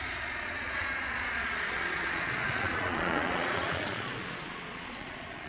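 Boeing 737 jet airliner on landing approach passing low overhead, its engine noise swelling to a peak about three seconds in while the whine drops in pitch as it goes by, then fading away.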